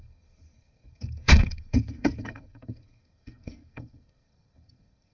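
Gear knocking and clattering against the hull of a Hobie Pro Angler fishing kayak: one loud sharp knock about one and a half seconds in, then a quick run of smaller knocks and rattles over the next two and a half seconds.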